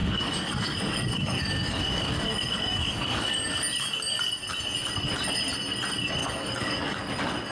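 Loud street ambience: a steady high ringing tone over many irregular clicks, clatters and knocks, with a low rumble underneath.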